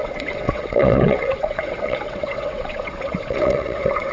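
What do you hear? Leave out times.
Underwater sound on a scuba dive.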